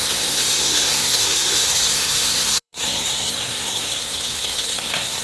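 Beef keema sizzling in oil in a pan, a steady hiss that cuts out for a moment about three seconds in.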